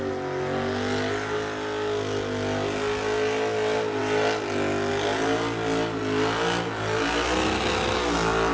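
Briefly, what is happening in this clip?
Car engine held at high revs while the car spins its tyres in loose dirt.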